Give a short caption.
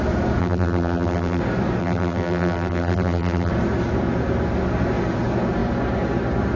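Steady low drone of a passenger boat's engine under way, with a steady hiss over it.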